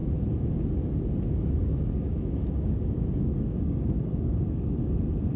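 Steady low rumble of an Airbus airliner's jet engines and rushing air, heard inside the passenger cabin shortly after takeoff.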